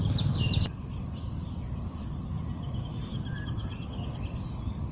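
Outdoor ambience: a low rumble of wind on the microphone under a steady high insect whine, with faint short bird chirps in the middle. The overall level drops a little about a second in.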